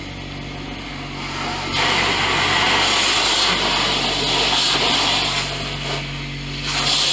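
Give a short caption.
Pressure-washer spray striking the car's outside, heard from inside the closed cabin: a hiss that swells and fades again and again as the spray sweeps across the body, over a steady low hum.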